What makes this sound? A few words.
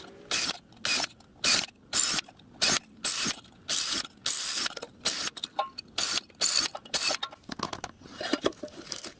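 drill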